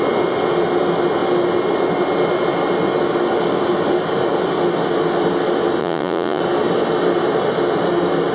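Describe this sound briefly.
CNC flatbed cutting machine running as it cuts carbon fibre prepreg: a steady, even machine drone with a constant hum underneath.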